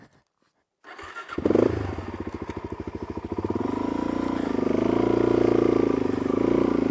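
Single-cylinder four-stroke engine of a 2005 Suzuki DR-Z400S dual-sport motorcycle. It comes in after a second or so of silence, jumps up about one and a half seconds in with a fast pulsing beat, then runs steadier and louder, its pitch rising and dipping as the bike is ridden along the trail.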